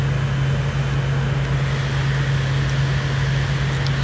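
A steady low hum with a soft hiss of background noise, unchanging throughout.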